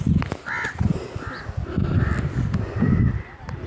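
A bird calling several short times, with a few thin held tones near the end, over repeated low rumbling bursts of noise on the microphone.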